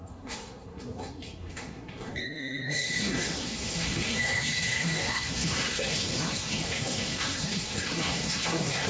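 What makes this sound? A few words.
water tap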